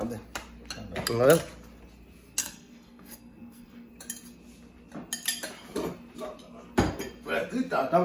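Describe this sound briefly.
A metal spoon clinking and scraping against a ceramic bowl as clam meat is stirred in sauce, in many small irregular clicks.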